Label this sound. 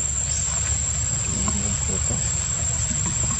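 insect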